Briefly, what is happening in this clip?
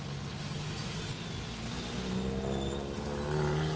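Car driving through city traffic: a steady road and engine rumble.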